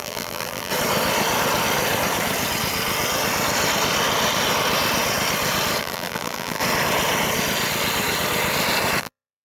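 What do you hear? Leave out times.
Rain gun sprinkler jetting water in a steady rushing hiss, with a low rumble underneath.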